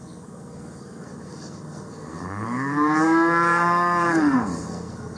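Holstein cow mooing: one long call of about two and a half seconds that rises in pitch, holds, and drops away at the end.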